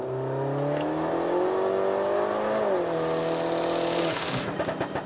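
Car engine accelerating, its pitch rising steadily, then dropping at a gear change about two and a half seconds in and holding level; a rhythmic beat starts near the end.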